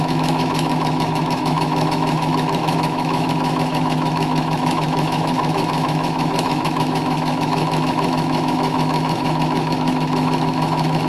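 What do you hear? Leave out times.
Sewing machine stitching fast in free-motion embroidery.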